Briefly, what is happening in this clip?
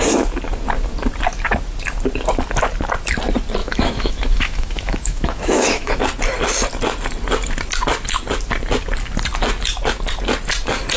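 A person slurping up spicy instant fire noodles and chewing them wetly.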